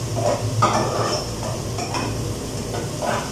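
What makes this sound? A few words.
stirring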